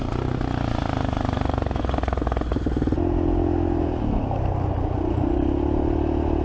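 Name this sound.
ATV engine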